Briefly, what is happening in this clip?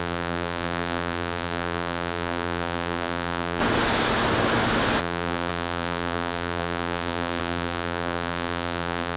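Electric motor and propeller of a Bixler 2 foam RC plane running steadily in cruise, heard from an onboard camera with wind rushing over its microphone.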